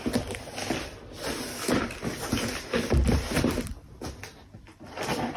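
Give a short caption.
Cardboard shipping box being handled and turned over, with scraping, rustling and irregular knocks against the table.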